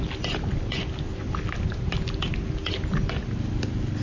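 Irregular sharp crackles and pops over a low rumble, from a wok of curry sauce simmering over a wood fire.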